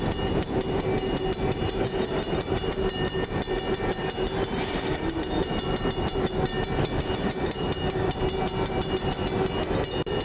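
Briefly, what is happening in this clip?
Freight train of coal hopper cars rolling past close by: a continuous loud rumble and rattle of wheels and cars, with a steady tone running through it.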